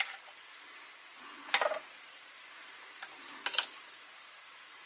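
Fork and knife scraping and clinking against a plate: a short scrape about two seconds in, then a click and a sharper clink a little past three seconds.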